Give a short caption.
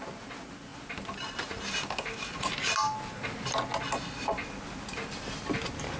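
Scattered light metallic clicks and clinks from hand work on a lathe as a 6BA tap is started in an aluminium part, the chuck turned by hand a little at a time.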